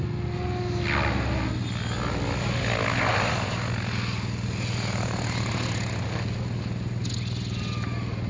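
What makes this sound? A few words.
RC helicopter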